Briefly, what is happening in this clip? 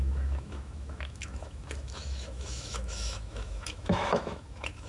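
Close-miked chewing and wet mouth sounds of a person eating rice and curried fish by hand, with many small clicks and smacks. A few sharper, louder clicks stand out.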